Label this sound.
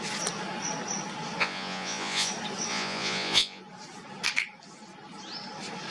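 insect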